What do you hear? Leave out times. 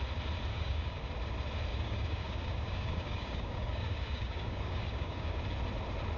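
Freefall wind rushing past a helmet-mounted camera during a skydive: a loud, steady rush with a deep rumble underneath.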